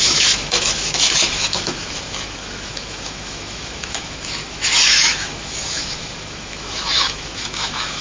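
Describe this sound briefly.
Hands rubbing and pressing a cardstock panel flat.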